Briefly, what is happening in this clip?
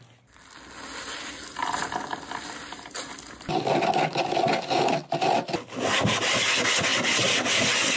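Soapy scrub sponge rubbing and scraping on the plastic of a spin mop bucket, in long stretches of back-and-forth scrubbing.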